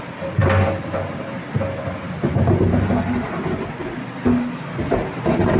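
Wooden cupboard door and its fittings being handled: a sharp knock about a second in, scattered rattles and scrapes through the middle, and a louder clatter at the very end.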